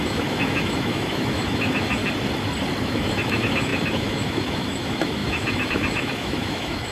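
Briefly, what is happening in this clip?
Steady rain with wind gusting through coconut palm fronds.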